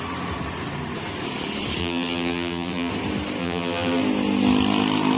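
Street traffic: a motor vehicle's engine running past, growing louder from about three and a half seconds in.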